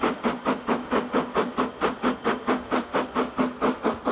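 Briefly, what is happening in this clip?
BR Standard 4MT 4-6-0 steam locomotive working hard with a train.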